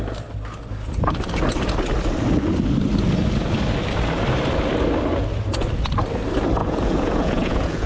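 Cube Two15 downhill mountain bike rolling fast over a wooden plank boardwalk: the tyres drum and rattle over the slats with a dense run of small clicks, and wind rushes on the microphone. It gets louder about half a second in as the wheels reach the boards and eases a little near the end as the bike comes back onto dirt.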